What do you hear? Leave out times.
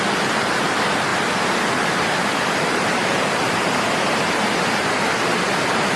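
Steady rush of water from a low waterfall spilling into a shallow, rocky stream, even and unchanging throughout.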